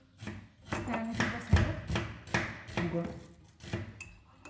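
Broad-bladed kitchen knife chopping on a cutting board: a run of sharp, irregularly spaced chops, about a dozen in all.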